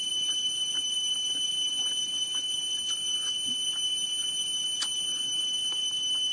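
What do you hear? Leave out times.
A person eating rice and meat with the hand: faint chewing, lip-smacking and mouth clicks, over a steady high-pitched whine.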